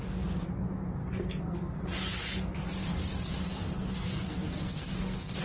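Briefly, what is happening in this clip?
Hand wet-sanding of a 1969 Corvette's fiberglass hood.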